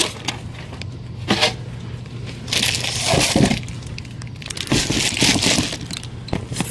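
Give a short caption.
Packaging being handled: styrofoam packing blocks scraping and rubbing as they are pulled apart, with plastic wrap crinkling and occasional knocks, over a steady low hum.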